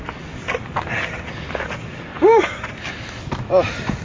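A man's short voiced 'ooh' of exertion, rising then falling in pitch, about two and a half seconds in, and another 'oh' near the end, as he climbs a steep dirt trail. His footsteps crunch on the dirt throughout.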